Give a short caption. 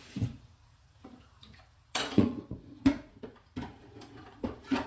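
Kitchen cooking sounds.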